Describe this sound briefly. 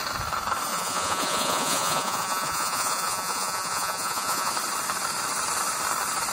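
Steady hiss of surgical suction and saline irrigation while a slow-turning implant drill from the OneCas sinus kit (about 500 rpm) cuts through the maxillary sinus floor bone, not yet broken through.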